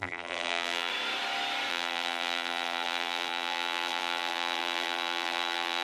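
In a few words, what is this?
planer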